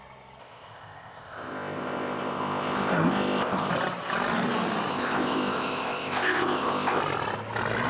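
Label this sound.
truck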